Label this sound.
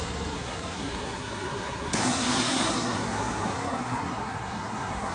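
road traffic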